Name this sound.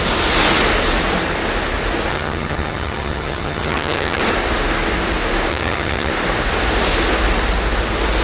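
rain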